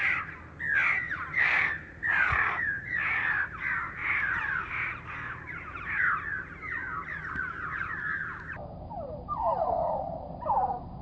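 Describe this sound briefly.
A flock of purple martins chirping and chattering without pause, played back at half speed so the calls are lowered and drawn out.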